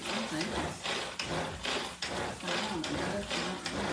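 Hand-pulled string food chopper blending tomatoes and salsa: the cord is yanked again and again, each pull spinning the blades inside the plastic jar in a quick whir, about two pulls a second.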